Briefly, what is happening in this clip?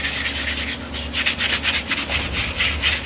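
Farrier's hoof rasp scraping across a horse's hoof wall in repeated strokes.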